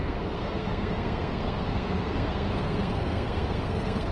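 Steady rushing rumble of an approaching regional electric multiple unit, mixed with wind on the microphone. A faint high-pitched whine joins about three seconds in.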